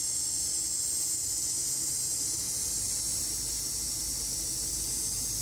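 Collaborative robot arm with its electric gripper running as it lifts and carries puzzle pieces: a steady high-pitched hiss with a faint wavering whine in it.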